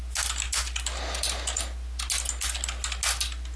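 Typing on a computer keyboard: a run of irregular keystroke clicks, over a steady low hum.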